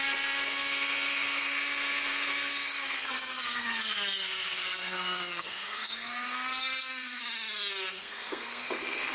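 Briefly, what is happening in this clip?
Handheld rotary tool with a thin cut-off disc running with a high whine and a hiss of cutting.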